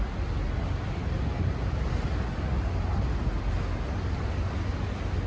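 Horseshoe Falls at Niagara pouring steadily, heard as a loud, even rushing of falling and churning water, with wind buffeting the microphone.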